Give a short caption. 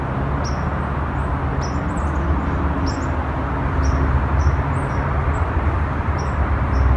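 Ambient city sound.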